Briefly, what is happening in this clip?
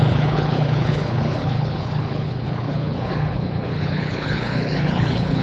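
A steady low motor hum with an even hiss over it.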